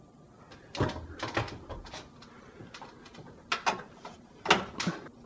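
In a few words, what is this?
impact driver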